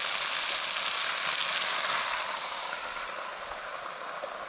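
Chicken broth poured into a hot Dutch oven of vegetables and meat, sizzling and hissing as it hits the hot pot. The hiss is strongest for the first couple of seconds, then fades as the liquid settles.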